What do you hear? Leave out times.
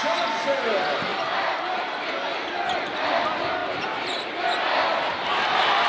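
Game sound from a basketball game in a gym: a basketball bouncing on the hardwood court again and again, over a steady background of crowd and player voices.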